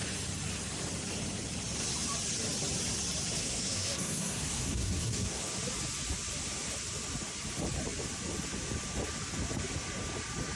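Iron foundry noise: a steady rushing and hissing of furnace and molten iron, changing abruptly about three and a half seconds in, then irregular crackles and low knocks as molten iron is poured from a ladle into cast-iron wok moulds.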